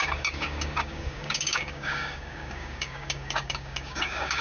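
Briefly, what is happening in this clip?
Socket ratchet wrench clicking in quick runs of strokes as a bolt is turned on the engine.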